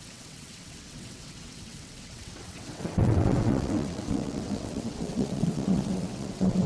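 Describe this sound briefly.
Thunderstorm: steady rain with thunder.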